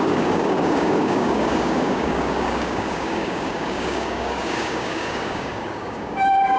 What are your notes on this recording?
Subway station Venloer Str./Gürtel. recorded july 4th, 2008. project: "hasenbrot - a private sound diary"